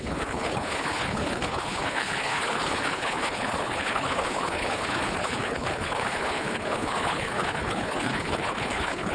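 Steady, loud wind rush over a GoPro mounted on a Hobbyking Bixler RC foam plane in flight, air buffeting the onboard camera's microphone.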